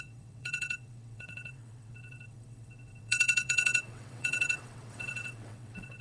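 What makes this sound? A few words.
alarm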